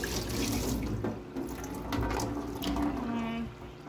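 Kitchen tap running into a stainless steel sink while hands are rinsed under the stream. The rush of water drops away about a second in, leaving a few splashes and knocks.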